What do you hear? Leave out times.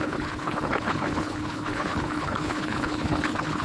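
Motorboat engine running with a steady hum, with wind rushing and buffeting the microphone in gusts.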